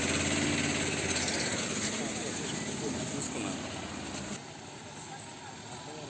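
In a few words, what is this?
vehicle horn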